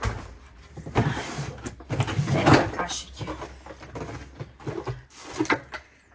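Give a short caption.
A cardboard shoebox being handled: the lid is taken off and items are rummaged inside, giving an irregular run of short knocks, scrapes and rustles.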